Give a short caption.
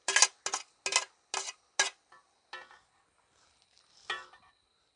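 Metal slotted ladle scraping and clanking against a metal pan as boiled pork is stirred into the fried onion-tomato masala for pork varattiyathu.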